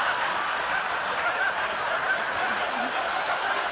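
Studio audience laughing steadily, a sustained wash of many voices.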